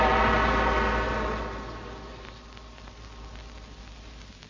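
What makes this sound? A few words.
gong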